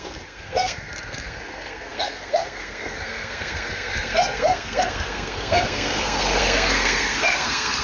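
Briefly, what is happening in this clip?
Dogs barking, many short barks scattered irregularly throughout, set off by a dog being walked past.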